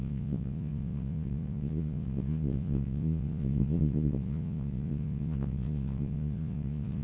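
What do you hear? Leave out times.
Steady low drone of a ship's engines heard on a ferry deck, with scattered light taps of raindrops hitting the phone.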